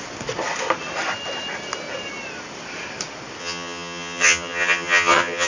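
A paper instruction leaflet being handled, giving a few short rustles and crinkles in the second half. Earlier there are faint, thin, high-pitched tones.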